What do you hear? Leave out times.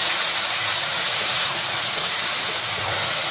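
Hot mustard oil sizzling in an iron kadhai as cumin seeds and ground onion-tomato paste fry.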